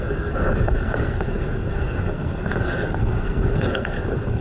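Wind on the microphone and sea noise against a concrete sea wall, with a few faint clicks.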